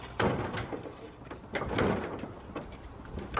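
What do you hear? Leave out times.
Stunt scooter and skateboard clattering on concrete and sheet metal.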